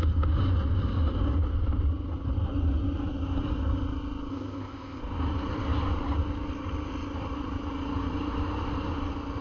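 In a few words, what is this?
dirt bike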